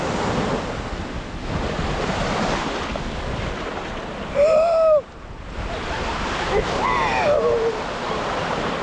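Ocean surf on a beach, with strong wind buffeting the microphone. A woman's voice sounds briefly about halfway through and again a couple of seconds later.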